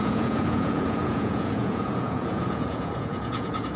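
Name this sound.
vehicle engine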